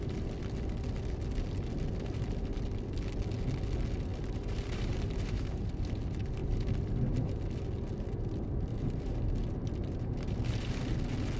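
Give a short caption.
Car driving on a highway, heard from inside the cabin: steady engine and tyre rumble.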